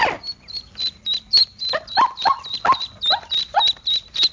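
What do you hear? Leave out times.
A group of domestic ducklings peeping: many short, high, repeated peeps, overlapping one another.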